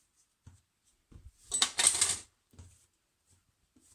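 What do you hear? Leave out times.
Large kitchen knife cutting soft dough on a tiled countertop, its blade tapping and scraping the tiles with scattered soft clicks.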